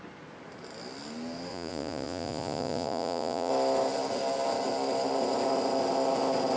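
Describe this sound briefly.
Small DC motor with a cork on its shaft running with a buzzing hum.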